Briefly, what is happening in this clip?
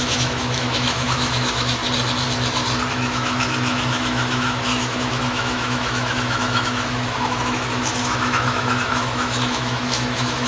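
Manual toothbrush scrubbing teeth: a steady, rapid wet brushing rasp, over a faint steady low hum.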